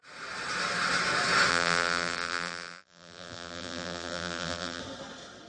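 Steady rushing machinery noise of the biomass boiler plant room, cut off briefly about two and a half seconds in and then resuming with faint voices underneath.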